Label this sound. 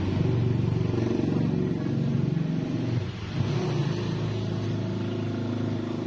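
vehicle engine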